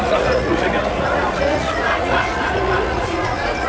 Near the Grand Place Bruxelles, Zoom H6